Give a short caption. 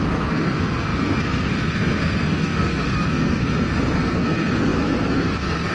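Motorcycle cruising at a steady speed: engine and rushing wind, even and unchanging throughout.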